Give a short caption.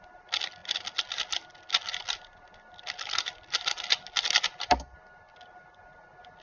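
Stickerless Valk 3 speedcube being turned fast in a speedsolve: rapid plastic clicking and clacking of layer turns in uneven flurries.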